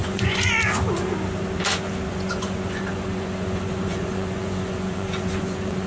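A cat gives one short, wavering meow about half a second in, then a sharp click about two seconds in, over a steady low hum.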